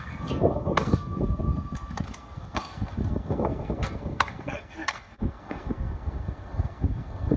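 Wheels of a stunt scooter and then a skateboard rolling over concrete: a constant low rumble with several sharp clacks.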